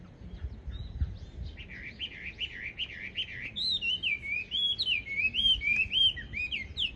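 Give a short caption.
Chinese hwamei singing.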